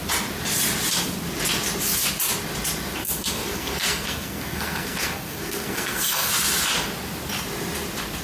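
A light camera tripod being handled: a string of short clicks and scrapes as its telescoping legs are pulled out and their locks worked, ending about six and a half seconds in.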